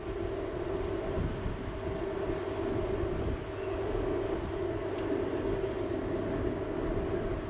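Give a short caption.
Diesel engine idling steadily at a constant speed.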